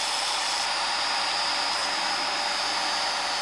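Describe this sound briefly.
Proxxon CNC micro mill milling brass sheet with a small end mill: the spindle motor runs with a steady high whine over the hiss of the cutter chipping the brass.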